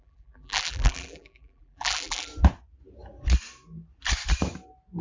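Slide of an 8 mm Walther P99 blank pistol being racked by hand about five times, each pull and release a sharp metallic clack, chambering and ejecting unfired blank cartridges. The slide is very strong and stiff.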